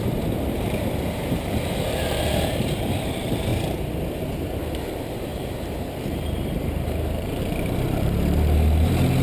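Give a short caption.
Wind and road rumble on a bicycle's handlebar-mounted camera while riding through city traffic.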